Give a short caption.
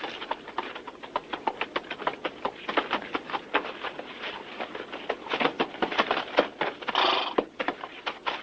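Horses and cattle at a gallop.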